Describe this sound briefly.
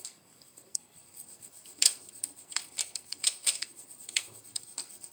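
Dough being grated over a jam-topped tart base: irregular crisp ticks and scratches of the grater and the falling crumbs.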